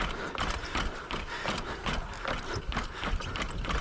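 Bicycle rattling and knocking as it rides down rough, steep, stepped ground: a rapid, irregular run of clicks and knocks over a low rumble.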